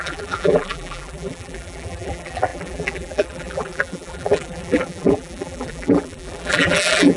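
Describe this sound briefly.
A man drinking from a plastic cup right at the microphone: wet gulps and swallows.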